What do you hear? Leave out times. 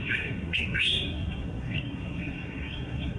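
Birds singing in the morning.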